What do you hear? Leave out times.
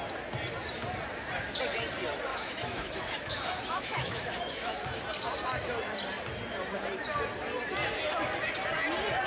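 Basketball being dribbled on a hardwood gym floor over steady crowd chatter in a large echoing gym.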